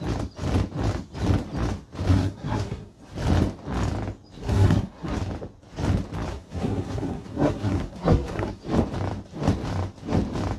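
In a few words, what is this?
inflatable toy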